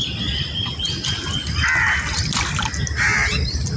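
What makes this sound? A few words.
bird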